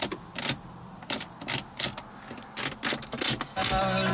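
A run of sharp clicks, roughly two a second, from the flooded Saab 9-3's ignition and electrics as it is tried for a start: the engine does not crank. About four seconds in a short steady hum sets in.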